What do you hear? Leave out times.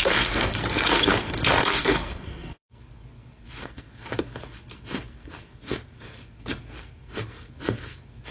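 Hands kneading and squeezing slime: rapid crackling, crinkling and popping.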